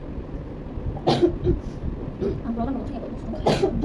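A person coughing twice, two sharp bursts about two and a half seconds apart.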